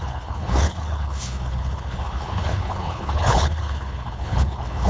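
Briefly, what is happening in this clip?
Heavy truck's diesel engine running, heard close to its triple chrome exhaust pipes: a deep steady note with repeated short surges in loudness.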